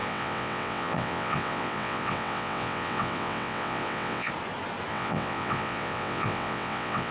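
Single sharp clicks from an Acer laptop being worked by hand, about ten of them at uneven intervals, a few close together, over faint background hiss.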